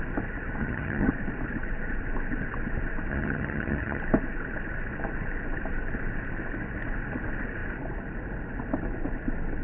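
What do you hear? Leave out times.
Rain falling on the water of a swimming pool: a steady wash of rain with scattered small drop plinks.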